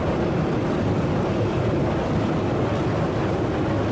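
A harbour passenger ferry under way: a steady, loud rumble of its engine mixed with the rush of water along the hull.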